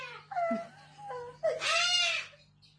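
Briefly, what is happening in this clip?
Cockatoo calling loudly.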